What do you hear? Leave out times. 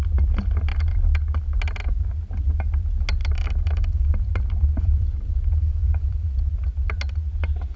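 Microlight trike engine running at low power with a deep, steady rumble and scattered irregular knocks. The engine is rough-running and missing badly below full throttle.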